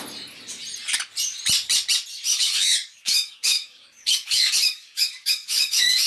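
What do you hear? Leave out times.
Caged parrots chirping and squawking: many short high calls in quick runs.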